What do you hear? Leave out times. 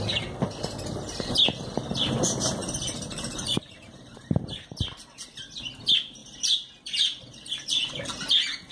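Budgerigars chirping and chattering: many short, high chirps in quick succession.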